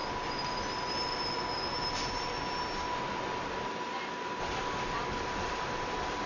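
Interior noise of a New Flyer D60LFR articulated diesel city bus under way: steady engine and road noise with a steady whine, and a faint high whistle in the first half.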